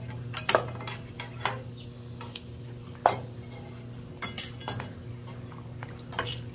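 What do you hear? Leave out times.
A metal utensil clinking and knocking against a cooking pot of hot fat.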